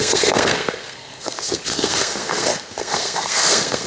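Soft-shell rooftop tent travel cover being lifted off and handled. There is a cluster of knocks about half a second in, then fabric rustling.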